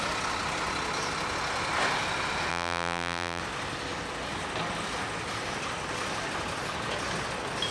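Steady rumble of a Boeing 747's four jet engines on final approach. There is a brief thump about two seconds in.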